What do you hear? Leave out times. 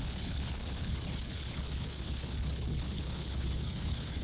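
Boeing Stearman biplane's radial engine and propeller running at a steady cruise in flight, a loud, unbroken drone, with wind rushing past the open cockpit.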